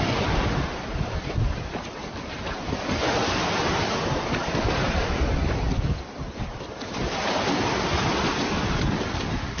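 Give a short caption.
Sea waves washing on a beach, swelling and easing in irregular surges.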